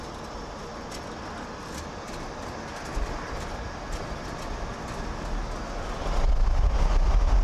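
1977 Ford F-250 pickup driving, heard from inside the cab: a steady rumble of engine and road noise. About six seconds in, a loud low buffeting of wind on the microphone takes over.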